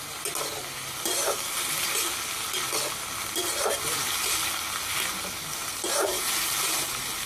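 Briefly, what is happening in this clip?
A metal spatula scraping and knocking against a metal wok as onions and chopped vegetables are stirred in oil.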